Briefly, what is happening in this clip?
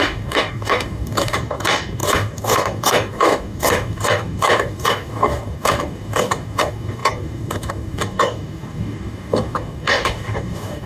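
Kitchen knife chopping fresh green herbs on a plastic cutting board.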